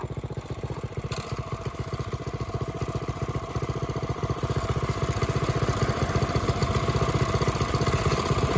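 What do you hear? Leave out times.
Mini bike's small engine running while riding.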